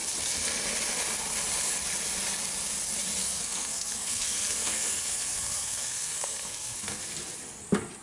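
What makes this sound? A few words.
grilling steak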